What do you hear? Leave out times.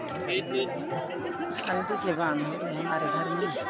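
Many voices chattering at once in a crowd.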